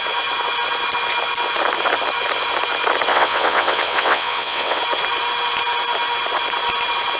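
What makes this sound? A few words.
spray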